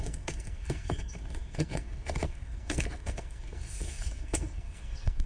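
Light rustling, crinkling and ticking of vinyl pinstripe tape and its backing paper being handled and pulled apart by hand, with a couple of sharper knocks near the end.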